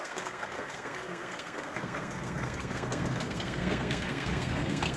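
Steady rain falling, with many small drop ticks. A low rumble builds about two seconds in and fades out near the end.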